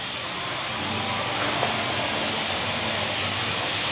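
Steady room tone: an even hiss with a faint low hum, unchanging throughout, with one tiny tick near the middle.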